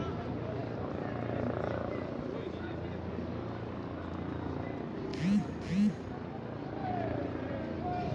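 Street crowd ambience with a helicopter overhead, a steady low rumble under scattered voices. About two-thirds of the way through, a man gives two short, loud shouts in quick succession.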